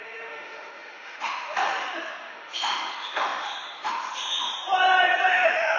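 Rubber handball smacking off gloved hands, the wall and the floor of an indoor court: about six sharp hits, half a second to a second apart, each echoing in the hall. Voices rise near the end.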